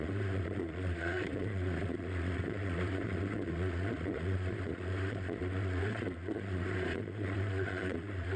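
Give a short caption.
Outboard engine of a racing powerboat running steadily at full speed, heard from the transom, with rushing spray and wind on the microphone.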